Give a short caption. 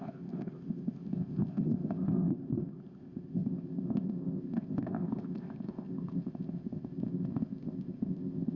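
Muffled underwater noise picked up by a phone sealed in a waterproof case: a dull, uneven rush of moving water with many small clicks and knocks scattered through it.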